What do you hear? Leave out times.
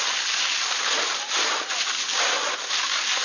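Burning wood-frame house crackling and popping, with irregular sharp cracks over a steady rushing hiss.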